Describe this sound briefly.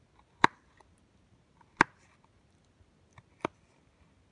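Knife slicing a raw potato on a wooden cutting board.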